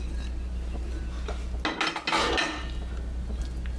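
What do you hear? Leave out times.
Metal spoon scraping and clinking against a stainless steel pan as cooked chicken is stirred into a thick cheese sauce.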